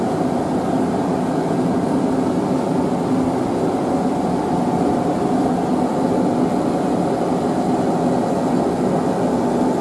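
Steady mechanical hum of machinery running, with a constant low tone and a higher tone held above it.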